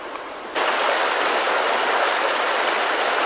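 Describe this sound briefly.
Shallow rocky mountain stream flowing over stones.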